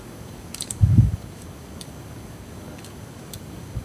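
Light metallic clicks of small steel parts being handled and pressed into an air-rifle trigger unit: a few scattered clicks, a quick cluster just before a second in, and a soft low bump just after.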